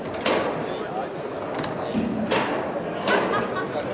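Foosball play on an Ullrich Sport table: the ball is struck by the rod figures and the rods clack against the table, giving three or four sharp knocks, the loudest about half a second in. Voices murmur in the background.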